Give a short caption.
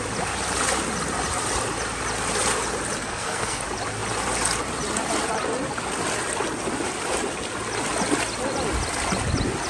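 Steady rushing of floodwater flowing fast and shallow along a village lane, with faint voices of people in the background.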